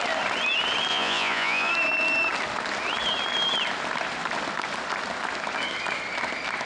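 Audience applauding, with a few voices calling out over the clapping in the first half. The applause thins and fades toward the end.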